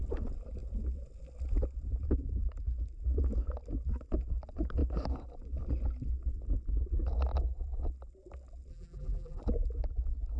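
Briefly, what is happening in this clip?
Underwater water noise picked up by a diver's camera: a steady low rumble of water moving past the housing, with scattered knocks, clicks and gurgling bubbles.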